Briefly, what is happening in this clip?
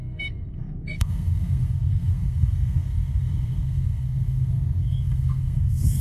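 Ford Freestyle car driving down a steep, rough unpaved road, with a steady low rumble of engine and tyres.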